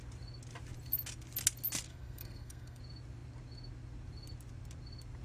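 Hard plastic LEGO Technic beams and pins clicking and rattling as a homemade model is handled, with a few sharp clicks in the first half, over a steady low hum.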